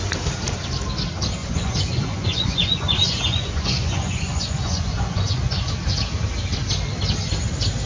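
Small birds chirping: many short, high chirps scattered throughout, busiest about two and a half to three and a half seconds in, over a steady low rumble.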